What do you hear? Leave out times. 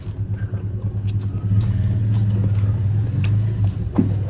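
Close-up mouth sounds of people eating roast chicken and rice: wet chewing and biting with small clicks and occasional crunches.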